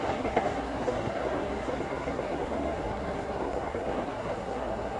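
SEPTA Silverliner IV electric commuter train rolling away down the line, its steady rumble slowly fading into the distance.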